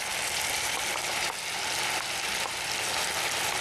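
Blended spinach mixture sizzling steadily as it is poured into a pan of very hot oil, with a few short sharp ticks scattered through.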